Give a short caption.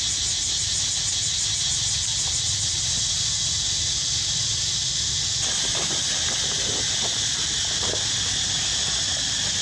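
Steady, dense chorus of insects trilling, with a low rumble underneath and a few faint short squeaks now and then.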